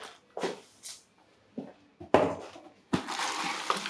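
Packaging being handled: a few short knocks and rustles, then from about three seconds in a small plastic bag of parts crinkling steadily in the hands.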